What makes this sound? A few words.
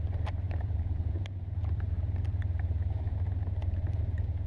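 UTV engine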